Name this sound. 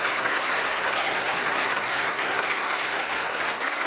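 applause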